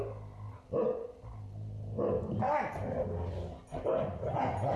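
Siberian huskies play-fighting: a run of about seven short, loud barks with growling between them.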